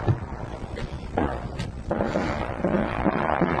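Footsteps and phone-handling noise: a few knocks in the first two seconds, then a steady rustle from about two seconds in.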